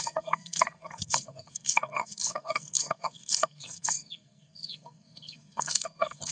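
Green and dried chillies being crushed on a sil-batta, a stone grinding slab worked with a hand-held stone roller: quick, uneven rasping strokes of stone on stone, several a second. A few short high chirps come in about four and a half seconds in.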